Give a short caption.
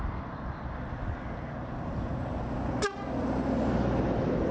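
Road traffic.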